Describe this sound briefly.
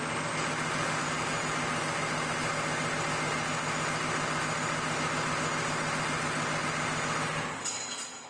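Diesel engine on an open test stand idling steadily.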